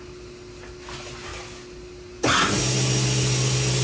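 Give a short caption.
A couple of sharp knocks.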